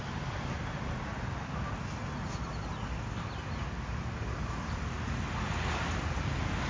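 Outdoor street ambience: a steady low rumble of road traffic beside a roadside market, with wind on the microphone.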